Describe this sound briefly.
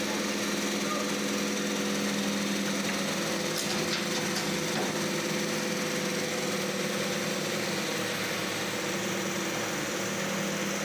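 Crane truck's engine running steadily while the crane works, its pitch shifting slightly now and then.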